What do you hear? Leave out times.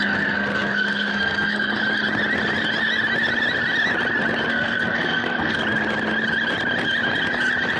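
BMW 320i's M50B20 2.0-litre inline-six held at high revs while the rear tyres spin and squeal in a continuous burnout, the engine pitch wavering a little as the car slides.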